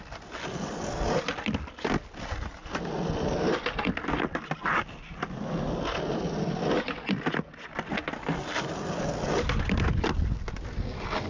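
Skateboard wheels rolling over rough skatepark asphalt, with many sharp clacks and knocks from the board throughout. The rumble grows heavier in the last few seconds.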